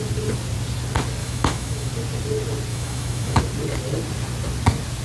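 Six sharp taps on a touchscreen, unevenly spaced, over a faint steady hum.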